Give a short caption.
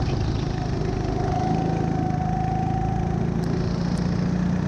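Racing kart engine running hard on track, its pitch climbing and dropping as the kart accelerates and brakes through the corners. Heavy wind rush is on the microphone, with a few brief bursts in the upper range.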